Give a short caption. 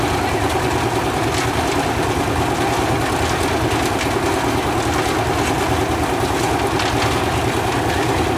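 Portable concrete mixer running steadily, its engine going and the drum turning with wet concrete and stones tumbling inside. A few sharper clatters break through now and then.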